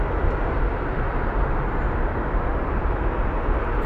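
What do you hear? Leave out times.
CFM LEAP-1B jet engines of a departing Boeing 737 MAX 8 airliner, a steady jet noise that slowly fades.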